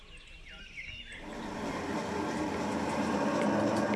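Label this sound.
grinding machine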